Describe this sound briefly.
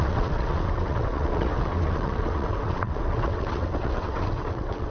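Continuous rumble and rattle of a Dirwin Pioneer fat-tire electric bike, on 26×4.0 tires, riding over a rough dirt trail, with frequent small knocks and clatters from the bike.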